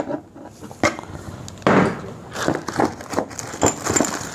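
Cardboard box and plastic packaging being handled: irregular knocks, scrapes and crinkles.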